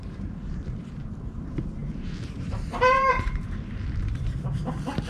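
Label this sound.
chicken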